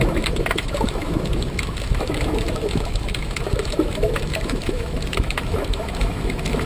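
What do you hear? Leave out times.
Underwater sound through a GoPro's waterproof housing: a muffled wash of moving water with scattered sharp clicks and crackles throughout.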